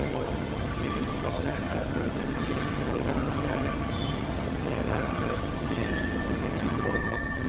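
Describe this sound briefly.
Passenger train rolling slowly over curved station track, its wheels squealing in short high notes at several pitches over a steady low rumble of running noise.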